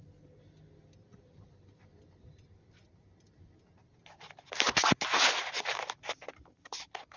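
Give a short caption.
Chevrolet car engine idling, a quiet steady hum from inside the cabin.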